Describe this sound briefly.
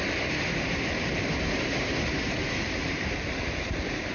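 Sea surf washing against a rocky shore: a steady rush of waves that swells and eases, with wind buffeting the microphone in low gusts.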